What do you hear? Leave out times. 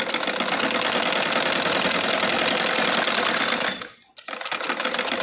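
Domestic sewing machine stitching a seam through cotton fabric.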